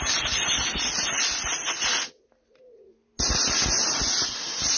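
Compressed air hissing from an airline blow gun in two long blasts, blowing dust and grass out of a lawnmower engine. The first blast cuts off sharply about two seconds in, and the second starts a second later.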